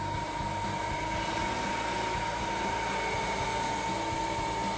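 Battery-powered barbecue blower made from an old hair dryer, its high-speed DC motor running steadily with a constant whine over the rush of air, fanning the charcoal.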